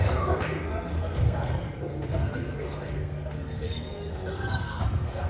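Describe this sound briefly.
Indoor volleyball being played: irregular thuds of the ball struck by players' forearms and hands and bouncing on the hardwood gym floor, echoing in a large hall.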